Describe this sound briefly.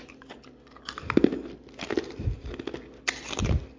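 Ice being bitten and chewed.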